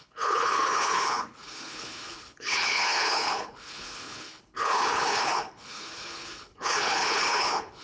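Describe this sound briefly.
A person doing a guided breathing exercise, breathing deeply and rhythmically.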